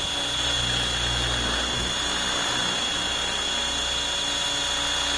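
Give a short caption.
Align T-Rex 700 radio-controlled helicopter in flight, heard from a camera mounted on it: a steady high whine from its drive and rotor with low rumbling underneath.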